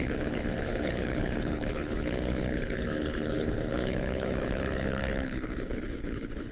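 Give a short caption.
Motor scooter engine running while riding.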